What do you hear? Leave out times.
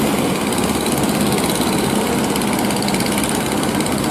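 Engines of motorized wooden fishing boats running steadily as the boats head out to sea, a continuous drone with a fast even pulse.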